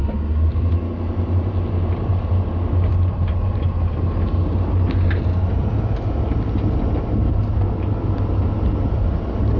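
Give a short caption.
Plow truck running steadily, a continuous low engine and road rumble.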